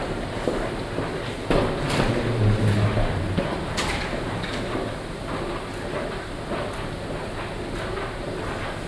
London Gatwick Airport (LGW), West Sussex, UK - airport walk
London Gatwick airport, walk to the shuttle station.
(Sony PCM D50, OKM2 binaural)
United Kingdom, European Union, 5 June 2013